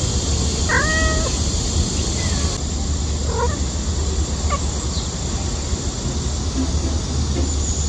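Cats meowing: one clear meow about half a second in, then a few shorter, fainter meows.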